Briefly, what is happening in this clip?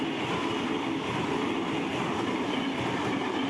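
KRL Commuter Line electric multiple unit passing close by, giving a steady rumble of wheels on rail.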